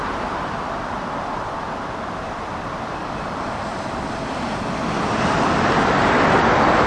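Boeing 777-300ER's twin GE90 jet engines on final approach: a steady rushing rumble that grows louder about four and a half seconds in as the jet draws nearer, then eases slightly near the end.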